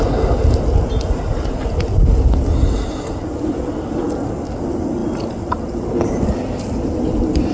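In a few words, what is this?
ambient rumble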